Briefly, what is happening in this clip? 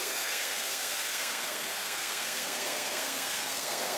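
Media-blasting nozzle spraying abrasive under compressed air against a truck cab's sheet metal, stripping the paint down to bare metal: a loud, steady hiss and rush.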